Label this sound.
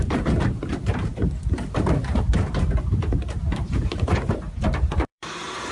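robot vacuum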